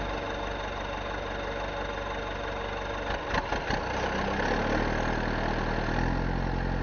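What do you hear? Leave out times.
A large engine running steadily, its pitch stepping up and down several times as if revved between idle and higher speeds.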